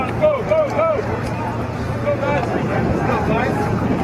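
Distant voices shouting and calling out on an open sports ground over steady background noise, with a run of short calls in the first second or so.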